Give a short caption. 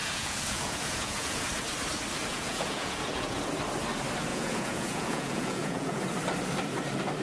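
Steam saddle-tank locomotive working a passenger train past, its noise building as it comes closer.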